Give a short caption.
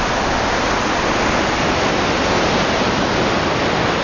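Water pouring over a river weir, a steady, even rush of white water.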